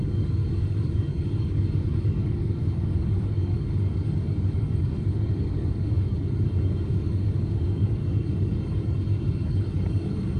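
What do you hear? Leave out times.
Steady cabin rumble of a Boeing 777-300ER's GE90 engines and airflow during the descent on final approach.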